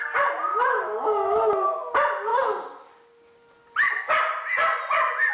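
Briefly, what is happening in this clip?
Two dogs, a blue heeler and a golden retriever–collie mix, howling together at a tornado siren, the long wavering howls broken by sharp barks and yips.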